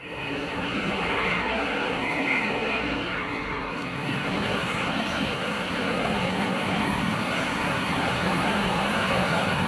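Forklift engine running steadily, with short high beeps over the first few seconds, typical of a reversing alarm. The engine note changes about four seconds in.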